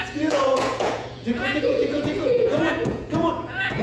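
Indistinct talking with no clear words, and a sharp tap about half a second in.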